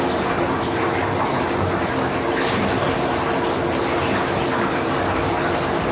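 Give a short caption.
Small cement tabletop waterfall fountain running: thin streams of water trickle from a row of spouts and splash steadily into the basin, with a steady hum underneath.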